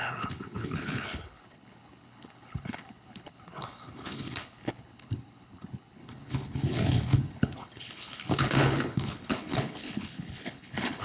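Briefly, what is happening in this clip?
A cardboard box being opened by hand, its flaps pulled apart with scattered small clicks.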